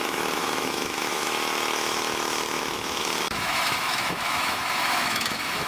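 Vehicle engine running, with off-road engine noise throughout. The sound changes abruptly about three seconds in, as at a cut to another shot.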